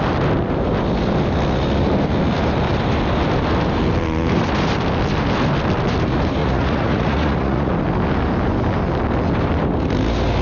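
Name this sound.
ATV engine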